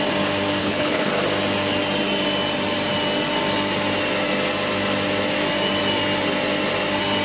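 Ryobi cordless drill spinning a sanding disc against the inside of a Leylandii bowl on a wood lathe: a steady motor whine under an even sanding hiss.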